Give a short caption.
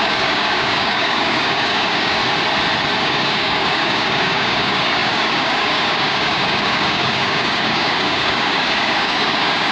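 Rollover car wash machine running over a car: a loud, steady rushing of its spinning brushes, water and motors that holds even throughout.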